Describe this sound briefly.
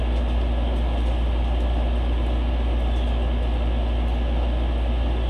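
Steady low rumble and hiss of background room noise with a faint steady hum, unchanging throughout; the spider's feeding is not heard.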